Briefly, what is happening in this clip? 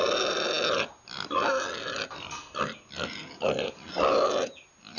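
Pigs grunting in short, rapid calls.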